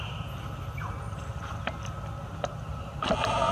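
Short animal calls: a brief falling chirp at the start and a louder call of about half a second a little past two and a half seconds in. A few soft clicks come in between, over a faint steady hum.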